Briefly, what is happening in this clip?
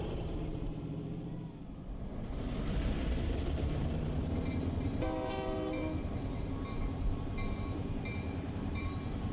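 EMD GP38-2 diesel locomotive running, its V16 two-stroke engine a steady low rumble.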